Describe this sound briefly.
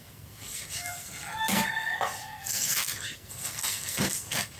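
Styrofoam packing and a cardboard box rubbing and scraping as they are handled.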